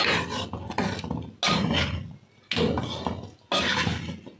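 A wooden spatula stirring and scraping chicken pieces in yogurt around a metal pot, in separate strokes about once a second.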